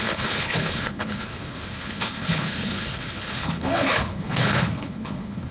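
Paintbrush bristles brushing wet paint along a wall edge, soft swishing strokes, with a single sharper knock about four seconds in.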